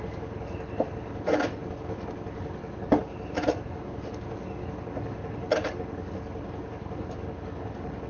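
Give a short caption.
Sandpaper strip drawn through a guitar's set-neck joint to fit the neck heel to the body pocket.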